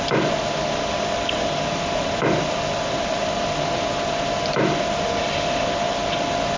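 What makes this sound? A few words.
computer clicks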